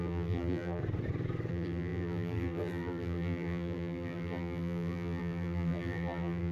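Motorcycle engine running steadily as the bike is ridden, heard from the saddle.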